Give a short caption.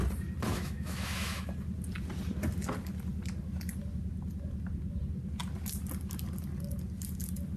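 Hands handling a cardboard figure box and its packaging: rustling, scraping and a few sharp taps and knocks, over a steady low hum.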